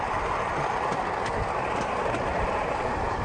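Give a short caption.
Steel wheels of a pedal-powered rail bike rolling along railway track, a steady rolling rumble with a few faint clicks.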